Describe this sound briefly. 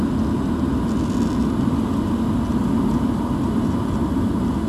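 Steady cabin noise of an aircraft in flight.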